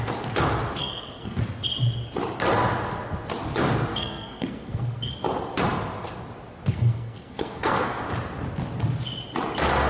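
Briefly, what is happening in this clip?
A squash rally.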